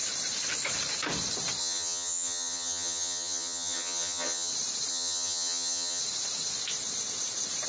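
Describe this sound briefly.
Steady high-pitched chorus of night insects.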